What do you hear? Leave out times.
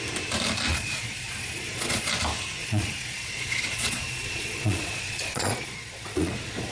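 Kitchen knife slicing through an onion and knocking on a wooden cutting board: about half a dozen separate knocks at an uneven pace.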